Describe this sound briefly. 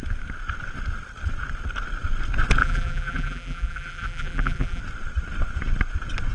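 Mountain bike descending fast on dirt singletrack: wind buffeting the camera's microphone, tyres rumbling over the ground and the bike rattling.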